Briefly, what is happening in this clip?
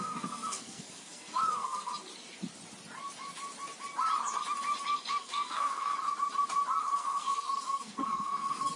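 Several caged local zebra doves cooing in turn, short phrases alternating with long rolling trilled coos, two birds overlapping at times.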